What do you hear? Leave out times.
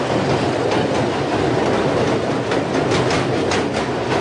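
Pakistan Railways passenger train running at speed, heard from an open coach door: steady wheel-on-rail clatter over the joints.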